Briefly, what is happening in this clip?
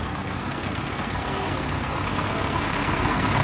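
Vintage cars driving past on a paved road.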